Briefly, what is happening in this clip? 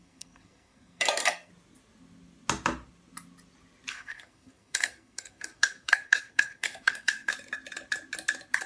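A metal fork clinking and scraping against a glass bowl as tuna is broken up and mixed into chopped tomato.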